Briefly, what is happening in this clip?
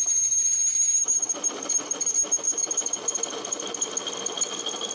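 Drill press boring a 5/8-inch hole through steel plate.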